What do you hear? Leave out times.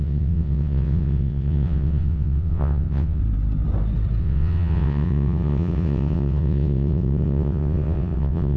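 Suzuki Bandit 1200S inline-four motorcycle engine heard while riding.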